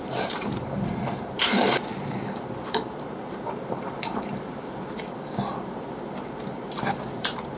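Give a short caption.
Close-up eating sounds of a person eating ramen noodles with chopsticks: bites and chewing.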